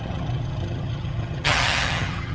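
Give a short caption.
A locomotive runs with a steady low hum as it pulls the train out of the station.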